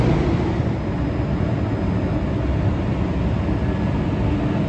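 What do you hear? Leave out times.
Newag Griffin (EU160) electric locomotive standing at the platform, its blowers and auxiliary equipment running with a steady drone and a faint hum.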